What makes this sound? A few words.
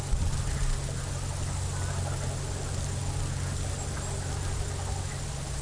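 engine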